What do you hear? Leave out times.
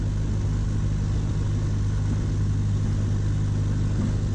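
Piston engine and propeller of a high-wing single-engine light airplane, heard inside the cabin, running with a steady drone.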